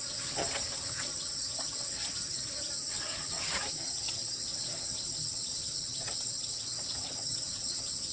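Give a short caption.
Steady, high-pitched insect chorus, unbroken throughout, with a few faint clicks and one sharper tick late on.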